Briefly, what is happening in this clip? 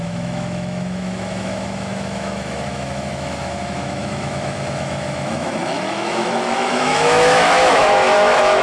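A Chevrolet pickup truck and a Ford Mustang idling side by side at a drag-strip starting line with a steady low engine drone.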